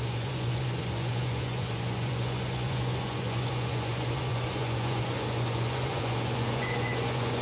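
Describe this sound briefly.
Hyundai Kona engine idling steadily with its climate-control fan running, kept going by a remote starter's Stop&Go function.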